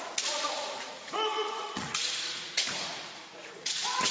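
Kendo sparring: several sharp cracks of bamboo shinai striking armour and each other, with echoing after each hit. Two loud kiai shouts come in, one about a second in and one near the end.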